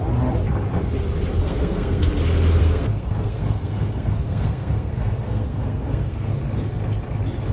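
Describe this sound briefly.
Sailing yacht's inboard engine running at low revs while coming into a marina berth, a steady low hum.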